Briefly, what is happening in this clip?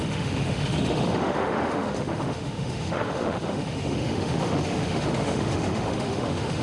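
Wooden river boat's engine running steadily under way, a loud continuous drone with water and wind noise mixed in.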